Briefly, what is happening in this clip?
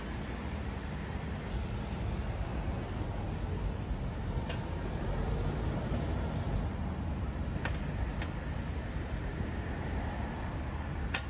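Road traffic at a busy junction, with red double-decker buses driving past close by: a steady rumble of engines and tyres.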